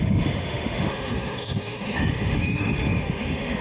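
Steel wheels of a JR East DE10 diesel-hydraulic locomotive squealing on the rails as it moves slowly, a high squeal holding for about two seconds in the middle over a low rumble.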